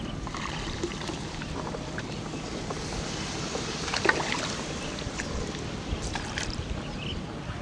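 Wooden paddle dipping and pulling through shallow water beside a small wooden boat, with water splashing and scattered clicks and knocks, the loudest thumps near the end. Wind rumbles on the microphone throughout.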